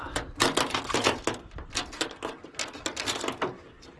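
Fishing reel being cranked, rapid clicking in two runs of about a second each, then one loud knock near the end.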